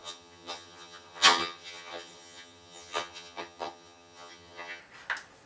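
Scattered light clicks and knocks of a plastic handheld oscilloscope-multimeter being handled and stood upright on a workbench, the sharpest knock about one and a half seconds in.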